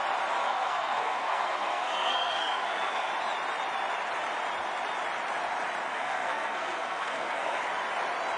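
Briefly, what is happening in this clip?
Large stadium crowd cheering and applauding steadily.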